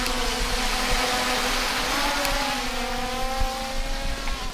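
Quadcopter drone's propellers buzzing, several steady tones that waver slightly in pitch as the motors adjust speed.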